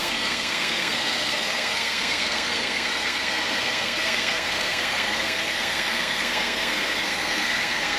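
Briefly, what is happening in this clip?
Homemade band sawmill running with its blade ripping lengthwise through a hardwood acacia beam: a loud, steady, unbroken sawing noise with a high singing tone over the motor.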